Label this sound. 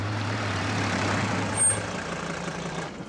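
car door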